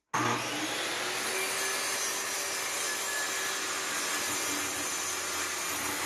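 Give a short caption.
Corded circular saw cutting through a solid wood tabletop, running steadily with a faint steady whine under the cutting noise.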